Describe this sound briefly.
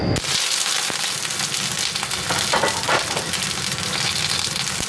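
Thin-sliced pork and vegetables sizzling in an iron frying pan, with the scrape and clatter of a utensil stirring them.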